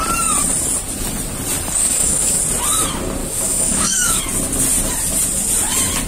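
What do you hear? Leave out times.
Young kittens mewing.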